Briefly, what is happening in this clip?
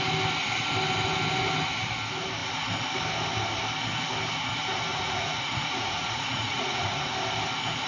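High-speed spindle of an fbots fcarve PCB Master CNC engraver running steadily with a whine of several high tones while its engraving bit cuts into aluminium plate.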